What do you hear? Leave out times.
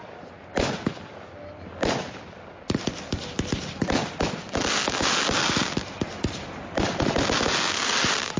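Fireworks display.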